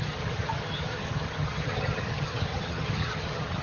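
Insects trilling in a steady, high-pitched continuous drone, with a faint low rumble underneath.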